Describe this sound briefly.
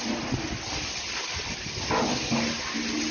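Thin stream of water from a bowl's spout falling into a concrete fish basin: a steady trickling splash.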